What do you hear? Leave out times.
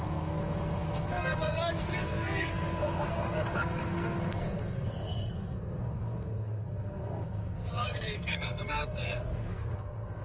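Ford GT's twin-turbo V6 heard from inside the cabin at full race pace, its pitch climbing again and again as it is driven hard up through the gears.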